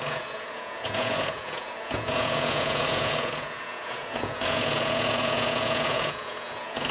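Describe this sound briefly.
Electric hand mixer running steadily.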